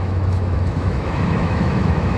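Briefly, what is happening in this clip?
Cabin noise of a TGV high-speed train running at speed.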